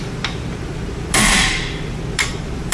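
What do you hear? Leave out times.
Hammer striking a hand impact driver set in a brake rotor retaining screw, each blow a sharp metallic hit that rings briefly.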